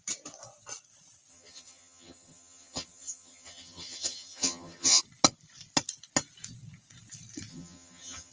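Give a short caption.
Scattered clicks and knocks of steel bowls and utensils being handled.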